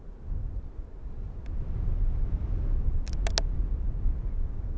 Lithuania, Utena, freezing tree in wind
close-up recording of freezing tree in a wind
15 December 2012, 20:20